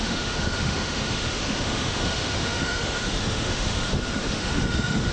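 Steady rumble and rush of a fishing boat's engine running at sea, with a thin high whine held throughout.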